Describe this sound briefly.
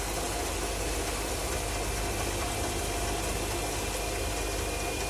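Bosch Classixx 6 front-loading washing machine running with a pillow in the drum: water sloshing as the drum turns, over a steady low hum.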